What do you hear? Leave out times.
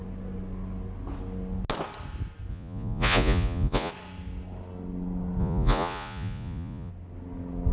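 Pistol shots fired one at a time during a timed defensive-pistol stage.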